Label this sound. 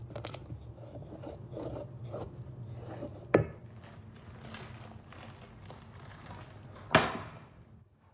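stand mixer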